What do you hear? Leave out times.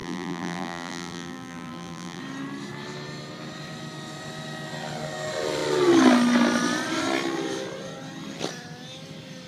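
Radio-controlled model airplane flying overhead.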